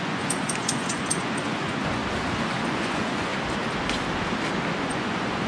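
Steady rushing of the Provo River close by, with a few light, sharp clicks from about a half to one and a half seconds in.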